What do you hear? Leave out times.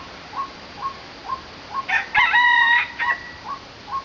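White-breasted waterhen calling.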